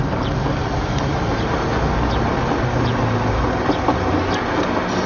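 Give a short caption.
Steady rumble of road traffic and street noise as the bicycle moves along.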